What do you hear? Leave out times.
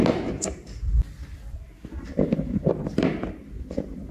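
Small marbles rolling along a modeling-clay track, knocking against each other and dropping onto cardboard: a run of irregular light clicks and taps, a few of them sharper.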